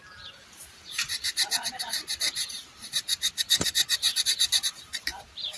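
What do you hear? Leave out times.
Knife blade scraping bark off a shrub branch in runs of rapid rasping strokes.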